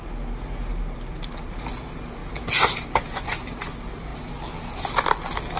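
Pages of a hardcover picture book being turned and the book handled: short paper rustles and soft clicks, about two and a half seconds in and again a couple of seconds later.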